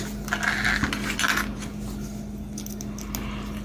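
Small plastic Lego minifigure parts clicking and tapping as they are handled on a table and pressed together, a few light clicks mostly in the first two seconds.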